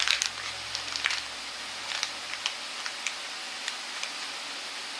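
Kitchen background: scattered light clicks and ticks over a steady hiss, closely packed at first and then sparser, with a low hum dying away about one and a half seconds in.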